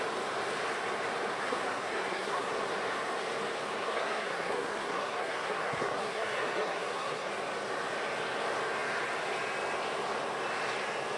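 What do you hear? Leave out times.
MiG-23 fighter's jet engine starting up.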